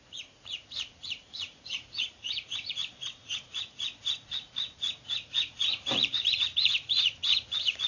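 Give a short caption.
Ducklings peeping.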